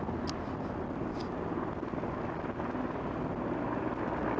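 Steady drone of a low-flying firefighting airplane's engines over a wildfire, mixed with wind on the microphone.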